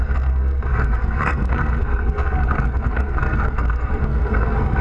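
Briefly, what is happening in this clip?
ATV engine running steadily while riding on a dirt trail.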